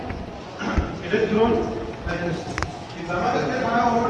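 A man lecturing in a room, his speech broken by a dull thump about a second in and a sharp click later on.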